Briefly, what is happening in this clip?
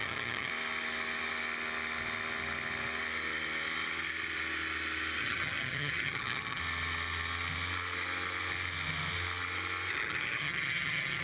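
Paramotor engine and propeller running steadily at cruise in flight.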